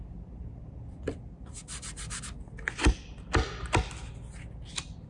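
Stiff card-stock invitation cards handled and slid against each other, with a short papery rubbing about one and a half seconds in. Then three sharp taps close together around the middle, the loudest sounds here, and a lighter tick a second later.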